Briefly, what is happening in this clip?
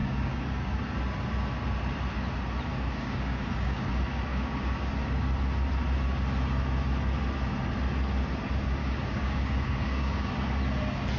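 Steady low rumble of city traffic.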